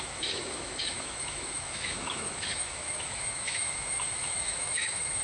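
Insects, crickets or cicadas, droning steadily at a high pitch, with short chirps scattered throughout.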